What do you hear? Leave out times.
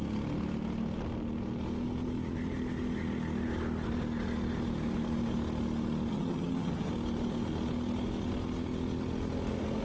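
Briggs & Stratton LO206 four-stroke single-cylinder kart engine running at racing speed.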